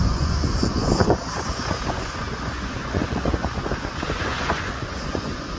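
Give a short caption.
Car driving with wind buffeting the microphone and road noise, under a steady high-pitched hiss.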